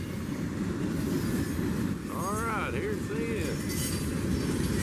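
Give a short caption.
A CSX freight train's boxcars and covered hoppers rolling past, a steady loud rumble of steel wheels on rail with scattered sharper clicks and squeaks from the wheels.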